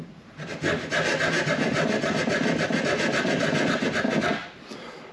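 A round file rasping back and forth on the coped end of a piece of wooden base molding, quick even strokes for about four seconds and then stopping, with a single light knock near the end. The file is fine-tuning the cope up to its pencil line so the joint closes tight.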